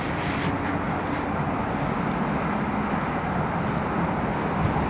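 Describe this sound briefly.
ES1 Lastochka electric multiple unit approaching at a distance: a steady hum with faint held low tones over a wash of background noise.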